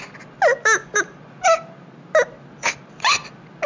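A girl sobbing: about nine short, broken whimpers and catching breaths, each voiced sob sliding up or down in pitch.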